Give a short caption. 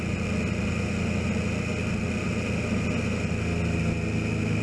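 Motorcycle engine running steadily at cruising speed, its pitch rising and falling a little with road speed, under a constant rush of wind and tyre noise.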